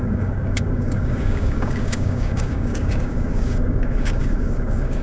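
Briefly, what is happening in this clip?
Vehicle idling, heard from inside the cab.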